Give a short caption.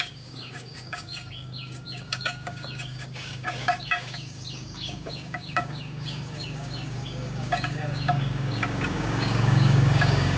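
Light metal clinks of hand tools and parts, with chickens clucking.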